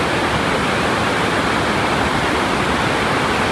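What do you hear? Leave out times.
Large waterfall: a steady, loud rush of falling water.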